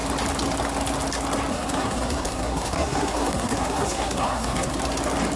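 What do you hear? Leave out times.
Pole-and-line tuna fishing from a boat: a steady hiss of rushing water and spray over a constant low machinery hum, broken by many sharp knocks and slaps as tuna are flicked aboard and hit the deck.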